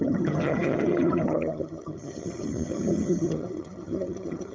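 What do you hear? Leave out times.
Underwater.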